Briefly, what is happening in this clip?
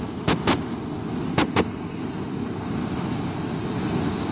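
Jet car's turbine engine running loud with a steady high whine, broken by runs of sharp bangs in quick succession.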